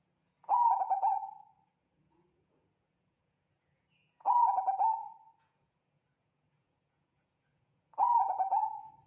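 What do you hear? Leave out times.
Zebra dove (perkutut) singing its rolling coo.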